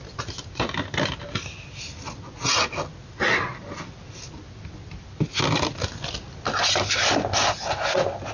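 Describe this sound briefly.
Cardboard CD sleeves and paper inserts rustling and scraping as they are handled and slid out of a box, in scattered bursts with quiet gaps between.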